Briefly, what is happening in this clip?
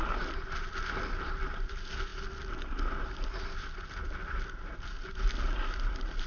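Rushing wind buffeting the microphone and the scrape of the rider sliding over packed snow while towed behind an SUV on a rope.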